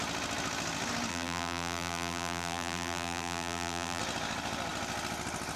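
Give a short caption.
Escort 335 tractor's three-cylinder diesel engine running steadily under load, driving a rotavator that is tilling dry soil.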